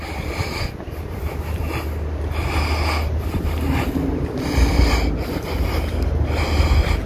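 Steady low rumble of road traffic on the road overhead, with wind on the microphone. Over it, a breath of the person filming hisses about every two seconds.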